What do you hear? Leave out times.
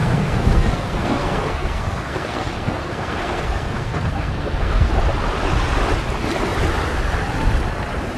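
Harbor waves washing with wind gusting over the microphone.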